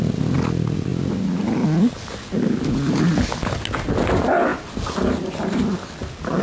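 Pugs growling in play while tugging over a plush toy, in long rumbling runs with short breaks.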